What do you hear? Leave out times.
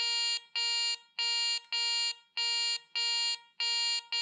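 Garrett Ace 300i metal detector sounding its target tone as a gold emblem is passed over the coil.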